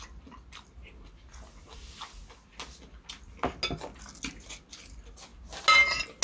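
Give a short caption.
Metal spoon clinking and scraping against a porcelain bowl while food is eaten, with soft chewing between.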